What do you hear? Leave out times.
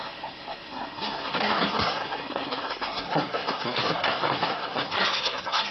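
Guinea pigs running about their cage: feet pattering and scuffling on the bedding, with irregular small clicks and knocks.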